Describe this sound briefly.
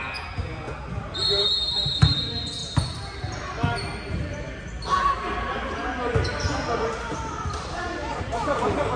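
Basketball game noise in a large gym hall: a ball bouncing on the hardwood court, short high sneaker squeaks and players' voices, all echoing.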